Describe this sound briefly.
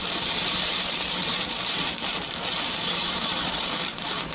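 Lincoln Weld-Pak 100 wire-feed welder laying bead around a pipe butt joint.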